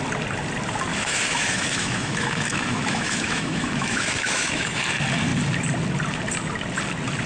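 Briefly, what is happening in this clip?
Shallow rocky stream running and gurgling close to the microphone.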